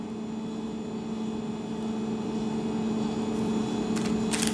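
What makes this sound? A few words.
tackle box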